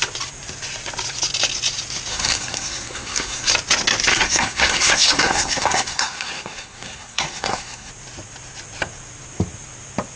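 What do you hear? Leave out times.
Handling noise from unpacking a tool: a plastic tool case and a paper instruction sheet being handled, giving scattered clicks and knocks with paper rustling.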